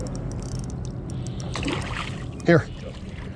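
A hooked smallmouth bass splashing at the water's surface as it is netted, with fine crackly water noise. Short vocal exclamations come at the start and about two and a half seconds in.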